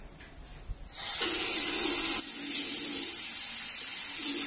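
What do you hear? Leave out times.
A tap running steadily into a bathroom sink, the stream splashing over a small puppy as it is washed.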